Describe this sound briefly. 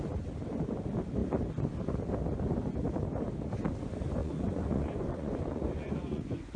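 Wind buffeting a phone's microphone over waves breaking and washing against jetty rocks.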